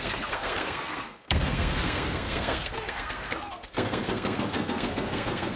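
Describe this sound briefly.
Battle sound from a war film: dense, rapid machine-gun and rifle fire.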